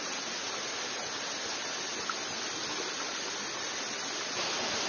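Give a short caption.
Waterfall rushing steadily.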